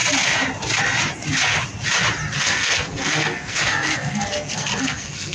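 Dry, gritty sand-and-dust chunk being crushed and rubbed in a gloved hand, giving a run of sandy crunches about two a second as the grit crumbles and pours away.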